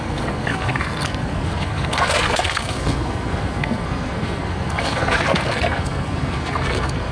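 Water splashing and sloshing in the shallows as a stringer of fish is handled and lowered into the river, with louder splashes about two and five seconds in, over a steady low background noise.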